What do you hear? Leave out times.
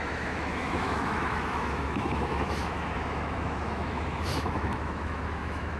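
Road traffic: cars passing close by on the road, the noise swelling and fading as each goes by, over a steady low rumble.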